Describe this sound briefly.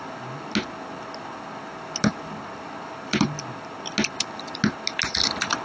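Computer mouse clicking.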